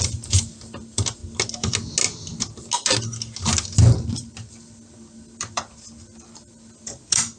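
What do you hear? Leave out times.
Irregular clicks, taps and knocks of hands prying at the plastic clips and sheet-metal chassis of a Pioneer A-119 amplifier while its front panel is worked loose.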